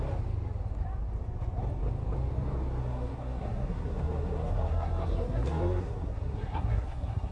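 A Yamaha NMAX scooter's single-cylinder engine running at low speed as the scooter moves off slowly, a steady low drone.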